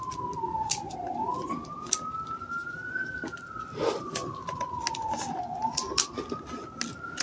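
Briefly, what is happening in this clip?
A faint siren wailing.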